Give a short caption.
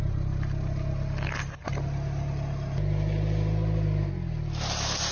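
A car's tyre rolls slowly onto objects on asphalt under a steady low rumble of the car, with several short crackling, crunching bursts as brittle things break under it.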